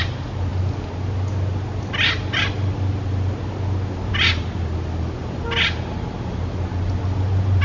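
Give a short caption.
Male acorn woodpecker calling.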